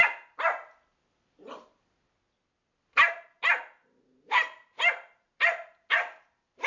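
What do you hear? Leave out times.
West Highland White Terrier puppy play-barking at a toy.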